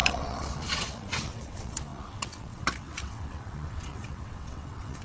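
Pliers working at a plastic coolant hose connector in an engine bay, making scattered small clicks and taps as the hose is worked loose, over a low rumble.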